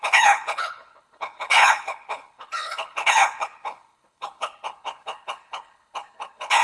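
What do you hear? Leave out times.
A chicken clucking and cackling, over and over: each run of quick clucks builds to a louder drawn-out call.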